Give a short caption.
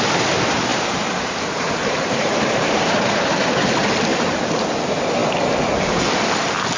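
Small sea waves breaking and washing in over a pebble-and-rock shore.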